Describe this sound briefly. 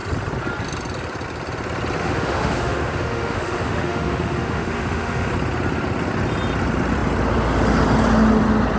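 Heavy truck's diesel engine running steadily.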